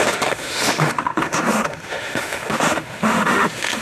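Hurried footsteps crunching on snow-covered lake ice, with someone breathing hard from running.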